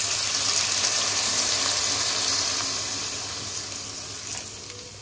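Water poured in a stream into a hot kadai of browned chicken and potatoes, splashing into the pan. It starts suddenly, is loudest in the first couple of seconds, then slowly fades. This is the stage where water is added after browning the masala, to make the curry's gravy.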